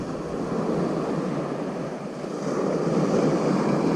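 Ocean surf breaking and washing up the beach, a steady rush that swells twice.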